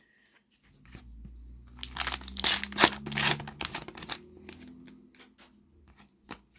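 A Panini FIFA 365 card sachet being torn open, its wrapper crinkling for a few seconds, loudest in the middle. Then a few light clicks as the cards are slid out and handled.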